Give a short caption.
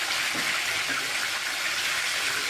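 Tofu cubes deep-frying in hot oil in a wok: a loud, steady sizzle, with a few clacks of a spatula against the pan. Before that, the sizzle of the previous batch with spatula clatter as fried pieces are lifted out.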